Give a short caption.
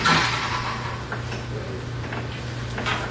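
A few sharp knocks and clatters.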